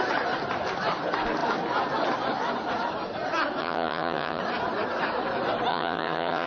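Indistinct chatter of many voices at a steady level, with no single voice standing out.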